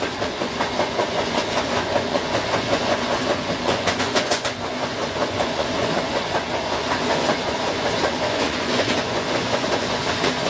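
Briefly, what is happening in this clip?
A passenger train running at speed: steady rolling noise with the wheels clattering rhythmically over rail joints, and a few sharper clacks over switches and joints along the way.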